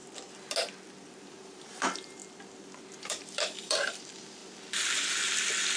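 Metal tongs clicking against the grill plate of a George Foreman grill a handful of times as raw marinated chicken thighs are laid on it. About four and a half seconds in, a steady sizzle starts as the meat sits on the hot plate.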